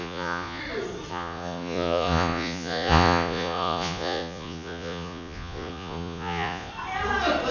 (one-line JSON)
{"title": "Via Ambra, Palermo PA, Italy - 22 01 16 palermo via ambra room 04 street chat", "date": "2022-01-16 21:39:00", "description": "Ambient recording at this location using a Zoom h5 and a matched pair of Clippy EM272 high sensitivity omni-directional low noise microphone's. Audio contains chatter from the surrounding neighbours in these narrow lanes where they shout across to each other.", "latitude": "38.12", "longitude": "13.36", "altitude": "18", "timezone": "Europe/Rome"}